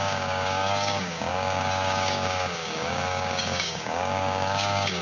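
Backpack brushcutter engine running at high revs while its metal blade cuts through grass, ferns and scrub. The engine note dips under load and climbs back about every second and a half as the blade is swung through the growth.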